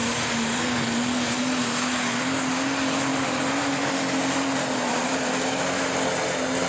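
Pro Stock pulling tractor's turbocharged diesel engine running flat out under load as it drags the weight sled, holding a nearly steady pitch over a loud rushing noise.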